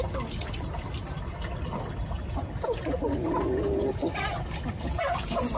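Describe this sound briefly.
Flock of hens and roosters clucking as they forage, with short calls coming in several spells.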